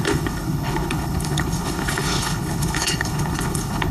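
Small clicks and scrapes of a hand screwdriver driving machine screws into a hoverboard's plastic shell, with one sharper click just after the start, over a low steady hum.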